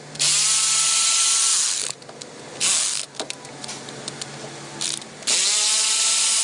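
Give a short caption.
A power tool spinning an 8 mm socket on a wobble extension, backing out the upper intake manifold bolts.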